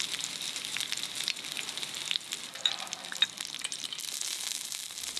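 Mushrooms and garlic frying in rendered pork-belly fat: a steady sizzle with many small crackling pops.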